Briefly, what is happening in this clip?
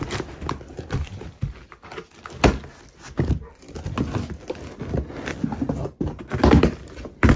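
Scissors cutting and tearing the packing tape along the seam of a cardboard box: a long run of crackling and ripping with several sharp, louder rips, the tape being a little hard to get undone.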